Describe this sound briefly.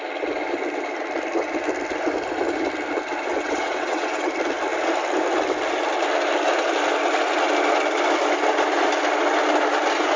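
A Massey Ferguson tractor on steel half-tracks driving along, its engine running under a dense clanking of the steel track plates.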